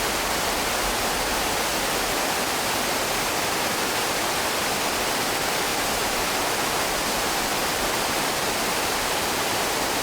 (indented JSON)
{
  "title": "Leibstadt AKW, Schweiz - Im Kühlturm eines AKW",
  "date": "2001-10-14 11:43:00",
  "description": "Heiss, feucht, Regen\nNovember 2001",
  "latitude": "47.60",
  "longitude": "8.19",
  "altitude": "324",
  "timezone": "Europe/Zurich"
}